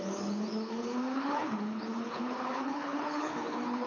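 Lamborghini Huracan Spyder's V10 accelerating: the engine note climbs, drops sharply at an upshift a little under two seconds in, then climbs again and levels off.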